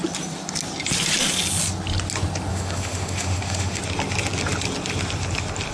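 Scattered clicks and rustles of gear being handled close to the microphone, with one longer hissy rustle about a second in, over a low steady hum.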